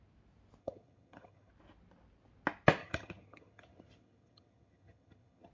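Discs and a clear plastic case clicking and clattering as a Blu-ray disc is picked out by hand, with a loud cluster of clicks about two and a half seconds in and lighter ticks after.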